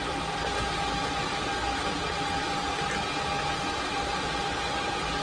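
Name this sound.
expansion card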